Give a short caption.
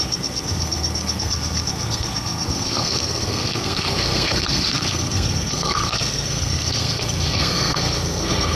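Steady, high, rapidly pulsing insect trill like a cricket's.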